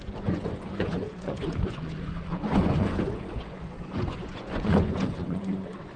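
Outboard motor of a center-console fishing boat idling with a steady low hum, under irregular gusts of wind noise on the microphone.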